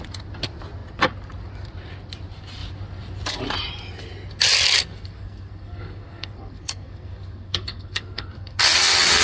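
Scattered light clicks and taps of hand tools on metal, a short hiss about halfway, then a pneumatic ratchet runs steadily for about two seconds near the end, turning a 17 mm bolt on the brake assembly.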